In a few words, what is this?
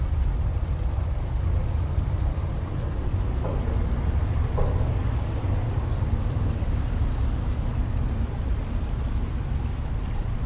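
ambient rumble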